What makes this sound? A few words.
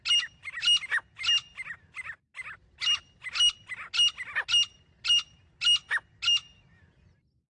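francolin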